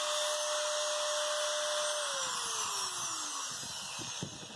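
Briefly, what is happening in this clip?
Ryobi angle grinder running free with a steady high whine.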